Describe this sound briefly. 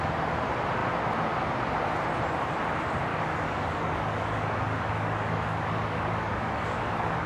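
Steady outdoor background noise.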